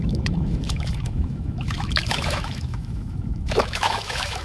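Two smallmouth bass splashing back into the lake as they are released over the side of a boat, one splash about two seconds in and another near the end, over a steady low wind rumble on the microphone.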